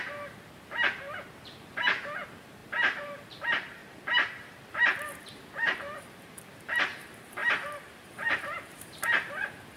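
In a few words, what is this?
guan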